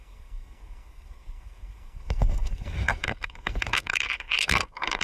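A trout being unhooked and released by hand in a stream: a faint steady rush of water, then from about halfway a loud flurry of splashes, sharp clicks and scraping close to the microphone as the hand works in the water.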